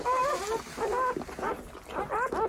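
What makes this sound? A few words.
puppy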